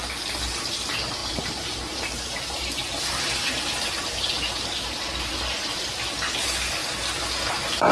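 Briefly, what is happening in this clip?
Pieces of hilsa fish sizzling steadily as they fry in hot oil in a black iron karahi.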